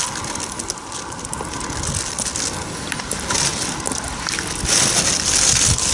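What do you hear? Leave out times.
Plastic bag of caught fish crinkling on and off, with scattered sharp clicks.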